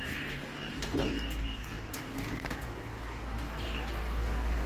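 Low steady rumble that builds over a few seconds, with a few sharp clicks, including a double click about halfway through.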